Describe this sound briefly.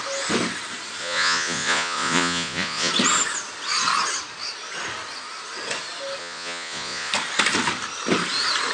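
Electric 2WD RC buggies racing, their motors whining and rising and falling in pitch as they speed up and slow down through the corners.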